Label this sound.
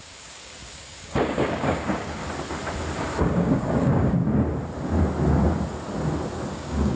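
thunder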